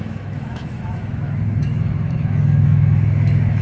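Low, steady engine hum of a nearby motor vehicle in street traffic, growing louder over the first two seconds and staying strong.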